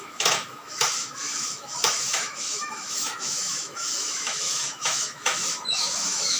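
A chalkboard duster wiping chalk writing off a blackboard: a soft scrubbing hiss in strokes, with a few sharp knocks against the board.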